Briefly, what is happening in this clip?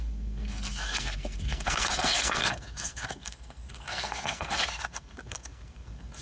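Pages of an old paper desk diary being turned by hand: about four bursts of paper rustling and crackling.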